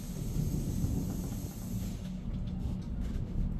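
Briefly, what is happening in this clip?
Cabin noise of a Hyundai New Super Aerocity city bus driving in traffic: the low rumble of its CNG engine, with road noise and short knocks and rattles.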